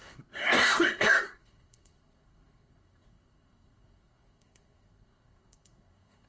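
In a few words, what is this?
cough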